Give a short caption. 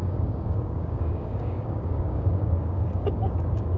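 Steady low rumble of a car, heard from inside the cabin.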